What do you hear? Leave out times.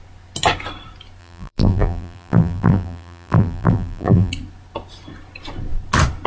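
A stylus tapping against a touchscreen as letters are written on it: about ten short, sharp taps at uneven spacing.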